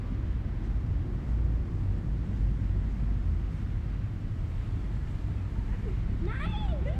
Berlin: Vermessungspunkt Friedel- / Pflügerstraße - Klangvermessung Kreuzkölln ::: 09.12.2010 ::: 16:05